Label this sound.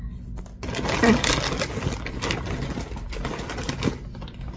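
handling yarn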